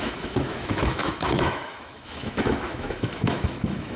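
Packing tape being cut with a blade and the flaps of a cardboard box torn open by hand: irregular scratchy rips, crackles and clicks, with the loudest rip near the end.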